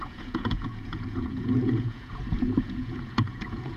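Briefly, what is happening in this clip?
Water splashing against a sailing dinghy's hull, with frequent irregular knocks and clatters from the boat.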